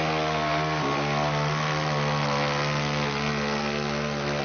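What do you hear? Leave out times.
A sport quad's engine running hard at high revs under load, pulling a weighted pulling sled. Its pitch shifts slightly a couple of times.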